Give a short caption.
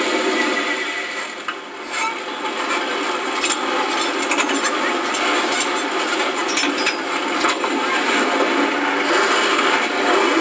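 Race truck's engine running, heard from inside the cab.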